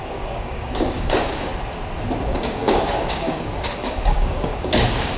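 Hockey game play: a scattered series of sharp knocks and clacks from sticks and puck, over a steady low rumble of rink noise.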